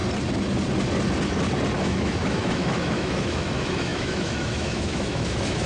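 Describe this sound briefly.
Freight train's tank cars rolling past at steady speed: a continuous rumble with the clickety-clack of steel wheels over the rails, and a faint wheel squeal.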